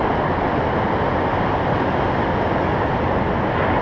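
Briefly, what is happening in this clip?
Ocean surf breaking and washing up a sandy beach.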